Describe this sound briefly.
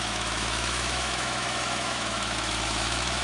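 1988 Massey Ferguson 35 tractor's diesel engine working under load, pulling a 14-disc harrow through hard ground, running steadily with slight swells and dips.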